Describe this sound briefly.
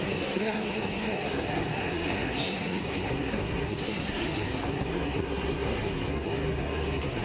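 Go-kart engine heard from onboard while racing: it runs loudly and constantly, its pitch rising and falling as the driver goes on and off the throttle through the corners.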